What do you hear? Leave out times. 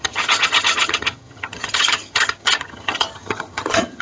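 Small plastic and metal toy containers being handled and opened, with scattered clicks and knocks. Loose sequins rattle and clink in longer stretches as they are shaken out onto slime.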